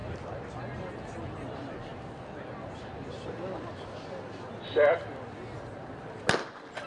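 Starting gun for a 100 m sprint fired once, a single sharp crack about two-thirds of the way through. A short shouted command, the starter's "set", comes about a second and a half before it. Crowd noise swells right after the gun as the race gets under way.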